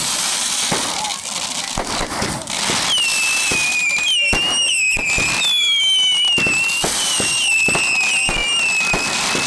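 Fireworks going off in quick succession: bangs and crackling throughout. From about three seconds in, a string of shrill whistles, each falling a little in pitch, comes from whistling shells rising.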